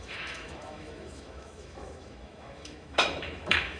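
A pool shot: two sharp clacks of phenolic pool balls about three seconds in, half a second apart: the cue striking the cue ball, then the cue ball hitting an object ball. Background talking from a crowded pool hall.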